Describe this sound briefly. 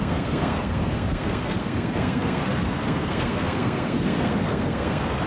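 Heavy wind buffeting the microphone of a camera carried at speed on horseback, a steady low rumbling rush.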